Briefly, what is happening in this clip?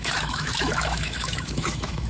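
Pond water sloshing and trickling as a biological pond filter is pushed down into it.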